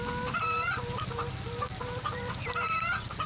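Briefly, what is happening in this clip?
Chickens clucking and calling.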